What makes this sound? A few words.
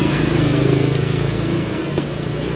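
vehicle engine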